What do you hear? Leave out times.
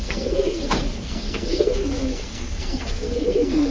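Fancy pigeons cooing.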